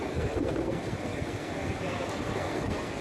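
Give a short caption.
Wind buffeting the microphone over the steady wash of surf breaking below the pier.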